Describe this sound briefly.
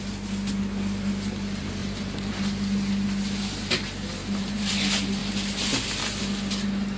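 Steady low hum inside a passenger train carriage.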